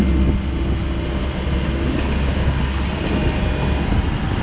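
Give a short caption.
Komatsu PW98MR-6 wheeled excavator's diesel engine running steadily under hydraulic load while the boom, stick and tilting bucket are worked.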